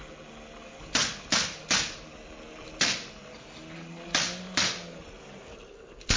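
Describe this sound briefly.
Gunshots fired one at a time at irregular intervals, about twenty sharp cracks in all, some in quick pairs, each with a short room echo.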